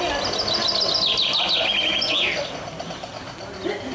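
A small songbird singing one phrase of quick, high, repeated chirps that run into a brief trill and end with a falling note a little under three seconds in.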